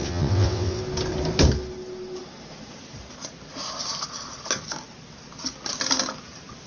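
A wooden vanity drawer is pulled open with a low rumble and stops with a sharp knock about one and a half seconds in. Then plastic toiletries (cups, toothpaste tubes, a mouthwash bottle) rattle and click as hands rummage through the drawer.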